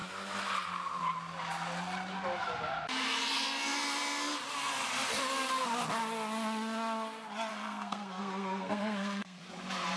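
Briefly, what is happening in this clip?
Rally car engine at high revs.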